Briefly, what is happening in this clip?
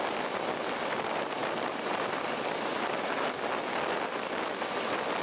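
Regional train running through a tunnel, heard at an open window: a steady rush of wheel and air noise, with wind buffeting the microphone.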